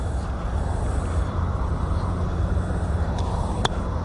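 A steady low outdoor rumble, then near the end a single sharp click as an iron's clubface strikes a golf ball on a short pitch shot.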